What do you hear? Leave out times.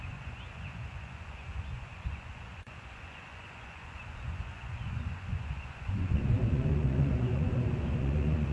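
Low outdoor rumbling.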